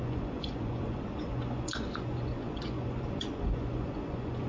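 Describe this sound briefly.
Mouth sounds of eating with the fingers: quiet chewing, broken by about half a dozen short, sharp lip smacks and tongue clicks.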